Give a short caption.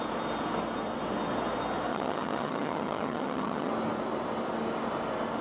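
Steady running noise of an aluminium continuous casting and rolling rod line in operation, an even machine din with a low hum running through it.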